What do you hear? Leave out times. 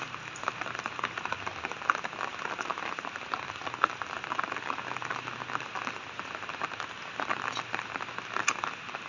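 Steady rain falling on wet pavement and puddles: a dense, even patter of drops with scattered louder drip ticks.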